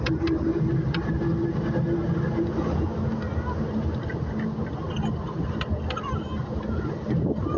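A moving bus's engine and road noise, heard from inside the bus as a steady low rumble.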